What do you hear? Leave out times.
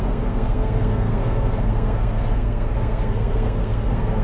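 New Idea Uni Harvester corn picker running steadily while picking standing corn: a constant engine drone with the whir of the picking heads, heard from inside the cab.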